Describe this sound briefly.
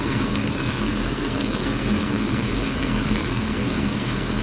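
Noodles frying in oil in a kadhai: a steady, faint sizzle with a low hum underneath.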